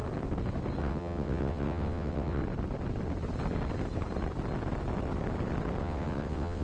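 Loud, steady wind rumble buffeting the microphone of an aerial drone's onboard camera in flight, a dense low noise without any clear tone.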